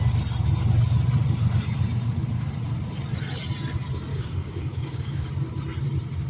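Rear distributed-power diesel locomotive of a Norfolk Southern freight train passing over a road crossing and moving away, its steady low engine rumble slowly fading.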